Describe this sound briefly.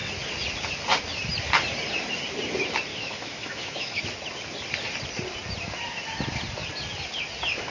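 Young chickens feeding.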